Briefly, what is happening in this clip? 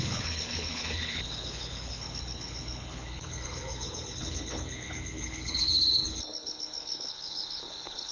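Night insects, crickets among them, chirping in fast-pulsed high trills throughout.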